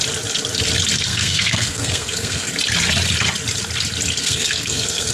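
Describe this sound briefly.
Kitchen tap running steadily, the water splashing over a piece of salt-cured turkey meat being rubbed clean by hand and into a stainless steel sink: rinsing the salt cure off the meat.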